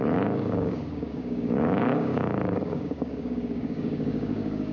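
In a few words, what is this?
car exhaust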